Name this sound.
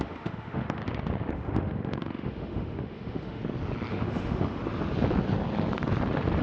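gunfire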